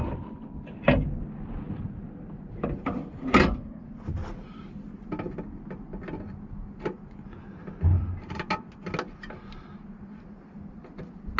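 Pliers and hands working at a car's air filter housing: irregular clicks, knocks and scrapes of metal and plastic, with louder knocks at the very start and about three and a half seconds in.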